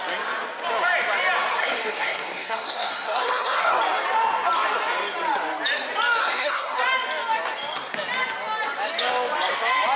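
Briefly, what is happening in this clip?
Basketball being dribbled on a hardwood gym floor, with sharp bounces, over steady crowd chatter in a large gymnasium.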